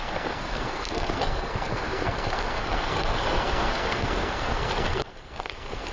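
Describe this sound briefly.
Bike tyres rolling over sand and beach pebbles, a continuous gritty crunch scattered with sharp clicks of stones and frame rattles.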